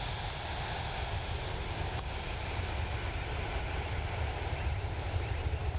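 Boeing 747-300's four Rolls-Royce RB211 turbofans at takeoff power as the jet rotates and lifts off: a loud, steady rumble, heaviest in the deep low end.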